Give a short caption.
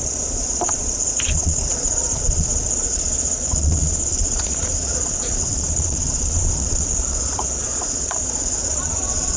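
Steady high-pitched trilling of crickets, with a low rumble underneath and a few faint clicks.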